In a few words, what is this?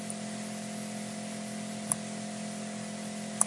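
computer mouse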